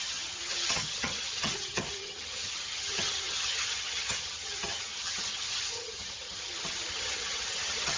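Sliced pork sizzling as it stir-fries in oil in a nonstick wok, with a wooden spatula scraping and knocking against the pan several times.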